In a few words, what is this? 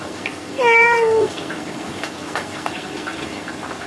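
cat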